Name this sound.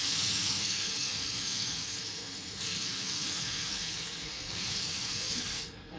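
steam locomotive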